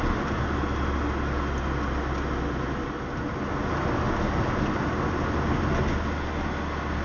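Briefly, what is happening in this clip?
Lotus Elise on the move, heard from inside the cabin: steady engine and tyre noise with a deep rumble.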